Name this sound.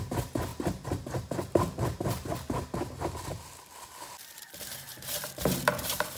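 spoon in bowl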